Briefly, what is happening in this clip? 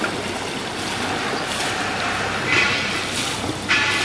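A steady wash of wind and water noise over a low, even engine hum.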